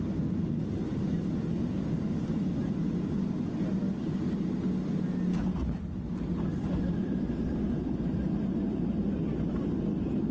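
Steady low rumble inside the cabin of a Boeing 737-700 rolling on the ground after landing, its CFM56 engines near idle. There is a brief dip in level about six seconds in.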